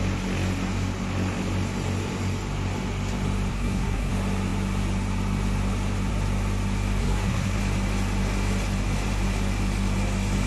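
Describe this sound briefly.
Houseboat engine running steadily, a constant low hum under a noisy wash.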